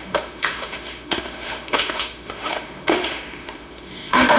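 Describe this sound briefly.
Fingers scraping and tapping against the inside of a clear plastic food container while slime is scooped out of it: irregular short clicks and knocks.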